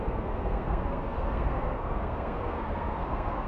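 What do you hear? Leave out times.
Twin-engine widebody jet airliner taking off and climbing away, its engines at takeoff thrust.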